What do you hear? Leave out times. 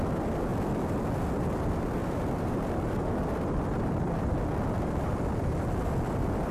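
Honda VTR250 V-twin motorcycle running at a steady cruising speed, its engine mixed with heavy wind buffeting on a phone microphone mounted on the handlebar. The sound stays steady throughout, with no gear changes or revving standing out.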